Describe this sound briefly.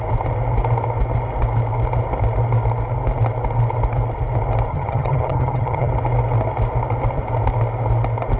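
Steady heavy rumble of wind buffeting a handlebar-mounted GoPro Hero 4 on a moving bicycle, mixed with tyre noise on a concrete path, with light ticks throughout.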